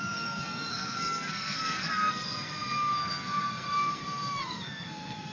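Radio-controlled model airplane's motor and propeller: a steady high-pitched whine that steps up in pitch just after the start, swells as the plane passes overhead, and glides down in pitch about four and a half seconds in.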